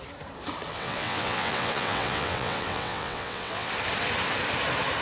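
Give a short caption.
Ocean surf breaking on a sandy beach.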